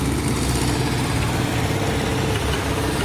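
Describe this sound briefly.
Engines of vintage open-wheel race cars idling steadily as the cars roll slowly past at walking pace.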